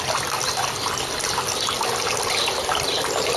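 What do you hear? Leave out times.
Water running and trickling steadily, with many small irregular splashes.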